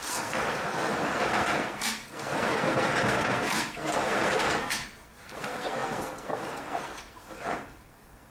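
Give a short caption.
Heavy curtains being handled and drawn along their rail: fabric rustling and sliding in several swells, with a few light clicks.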